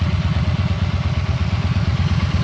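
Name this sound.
motorcycle engine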